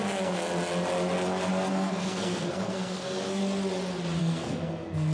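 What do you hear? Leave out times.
Rally car engine working hard on a special stage, its pitch climbing and dropping in steps as it changes gear and revs.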